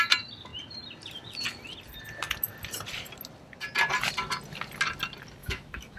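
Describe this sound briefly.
Aluminum rock guard being handled and clamped onto a Cruise 2.0 electric outboard.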